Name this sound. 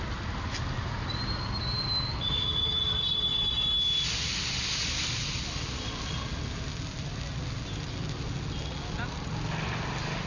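road traffic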